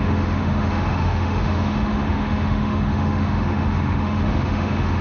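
Truck-mounted mobile crane's diesel engine running steadily with a low hum while it lifts a motor boat.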